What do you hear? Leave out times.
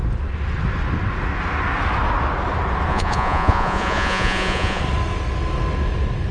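Steady wind rumble on the microphone of a camera moving along a road, with cars swishing past several times.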